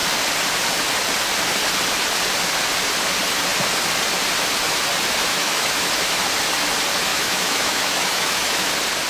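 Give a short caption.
Waterfall running full down a steep rock face.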